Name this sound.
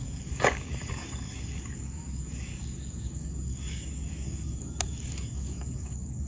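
seed pods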